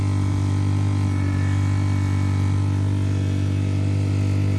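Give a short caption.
Tohatsu 3.5 HP four-stroke single-cylinder outboard motor running under way.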